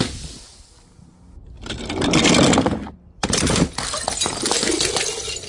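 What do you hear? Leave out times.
Glass bottles and jars smashing one after another: a series of loud shattering crashes.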